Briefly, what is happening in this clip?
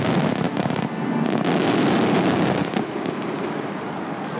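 Fireworks display: a dense, continuous crackle of many small bursts from a rapid barrage.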